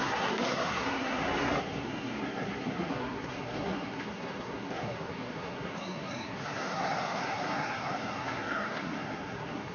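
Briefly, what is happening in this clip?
Kintetsu electric train running past on the platform track.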